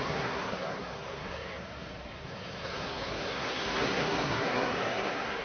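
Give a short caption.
Small waves breaking on a beach of smooth, round black pebbles, each surge washing up and drawing back so the pebbles roll and clatter.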